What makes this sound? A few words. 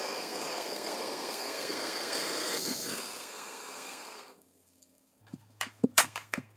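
blowtorch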